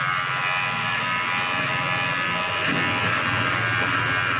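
Kemei 2600 cordless hair clipper running with a steady, even hum as it cuts short hair up the side of a head.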